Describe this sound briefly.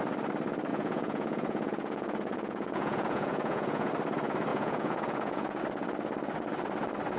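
Helicopter rotor and engine noise heard from aboard the aircraft: a loud, steady, rapid chopping that does not let up.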